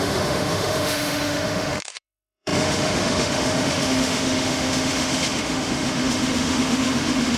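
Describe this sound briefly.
Canadian Pacific freight train passing close by.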